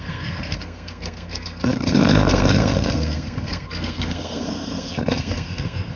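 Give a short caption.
Cloth rag rubbed back and forth along a guitar fretboard, scrubbing grime off the wood with a solvent.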